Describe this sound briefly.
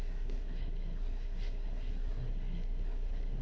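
Electric commuter train heard from inside the driver's cab, running with a steady rumble of wheels on rail while the traction motor whine slowly falls in pitch as it slows into a station.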